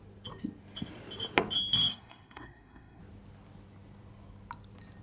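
Soft clinks and knocks of china coffee cups being handled and lifted to drink, a few sharp taps with brief ringing, the loudest about two seconds in.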